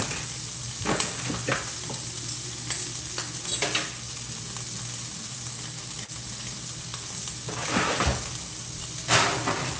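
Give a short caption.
Sliced link sausage sizzling in a cast-iron skillet with a steady high hiss, while a spatula stirs it, knocking and scraping against the pan.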